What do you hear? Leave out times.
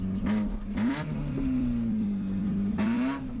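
Mazda Miata's 1.6-litre four-cylinder engine heard from inside the cabin, driven hard through the gears of its 5-speed.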